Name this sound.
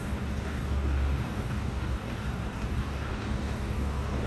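diesel truck engine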